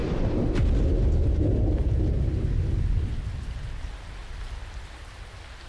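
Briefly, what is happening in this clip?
Heavy rain falling steadily, with two long low rolls of thunder.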